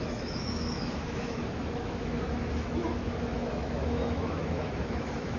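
Steady curbside road-traffic noise from cars stopped and passing, with a low, even engine-like hum.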